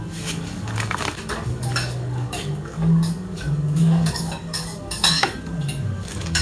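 Kitchen utensils clinking and scraping: metal cutlery knocking against ceramic dishes and a metal pot in a string of irregular sharp clicks, over a low hum.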